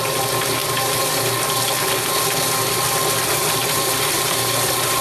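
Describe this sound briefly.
Yardbird drum chicken plucker running with a scalded broiler chicken inside: a steady electric-motor hum as the spinning plate tumbles the bird against the rubber plucking fingers, stripping its feathers, over a hiss of water spray.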